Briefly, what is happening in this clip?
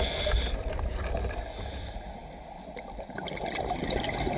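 A diver breathing underwater.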